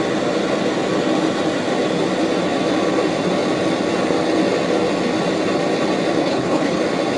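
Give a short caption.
Gas blowtorch flame running steadily while it heats a brass fuel tank for soft soldering.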